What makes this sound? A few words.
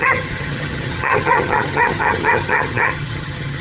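dog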